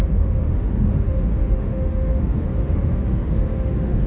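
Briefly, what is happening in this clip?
Steady low rumble of a car driving at an even speed, mostly tyre and road noise with the engine underneath, as picked up by a dashcam.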